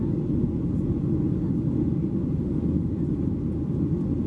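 Steady low roar inside the cabin of a Boeing 737-800 in flight: its CFM56-7B turbofan engines and the airflow over the fuselage, unchanging throughout.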